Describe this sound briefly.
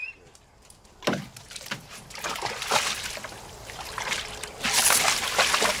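Dog wading and pawing in a shallow plastic kiddie pool, the water splashing and sloshing unevenly.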